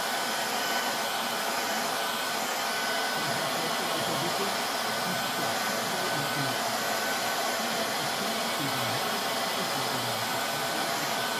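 Handheld hair dryer blowing steadily, drying a fresh coat of airbrushed paint on a model locomotive shell, with a faint high steady whine running through the rush of air.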